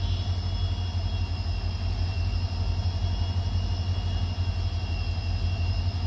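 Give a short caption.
Two EMD WDP4B diesel locomotives' 16-cylinder two-stroke engines running with a deep, steady throb as they pull a passenger train out, growing louder as they draw near.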